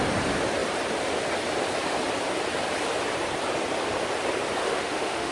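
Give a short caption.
Ocean surf: large waves breaking and washing in as a steady rush.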